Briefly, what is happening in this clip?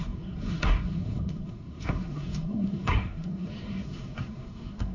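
Neapolitan pizza dough being kneaded by hand on a wooden cutting board.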